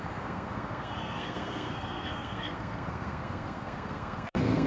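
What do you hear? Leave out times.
Steady road-traffic noise of cars passing.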